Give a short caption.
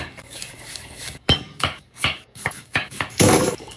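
Kitchen food-prep sounds.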